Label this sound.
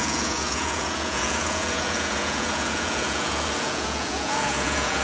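tractor engine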